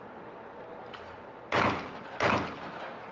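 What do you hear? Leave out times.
12-gauge over-under shotguns firing at skeet doubles: three pairs of loud shots.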